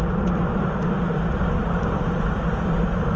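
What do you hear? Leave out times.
Steady wind rush buffeting a bike-mounted camera's microphone at racing speed of about 25 mph, mixed with the hum of road tyres on asphalt.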